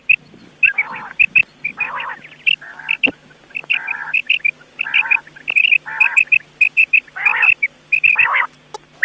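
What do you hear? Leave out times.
Rain quail calling from a lure recording.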